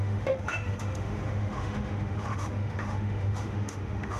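A metal spoon stirring and scraping masala gravy in a steel kadai, with a sharp clink about half a second in and short scraping strokes throughout, over a steady low hum.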